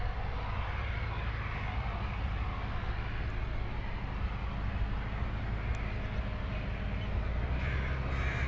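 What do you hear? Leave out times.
Porto Aviation Risen's Rotax 912 iS four-cylinder engine and propeller running steadily at taxi power.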